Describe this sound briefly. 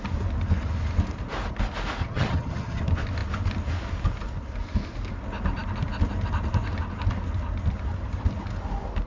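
Carpeted cat exercise wheel turning under a walking cat: a steady low rolling rumble with light knocks and scuffs.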